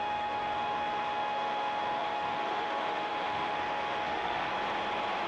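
Milling machine running with a boring head spinning on its spindle: a steady, even mechanical running noise with a constant high tone over it.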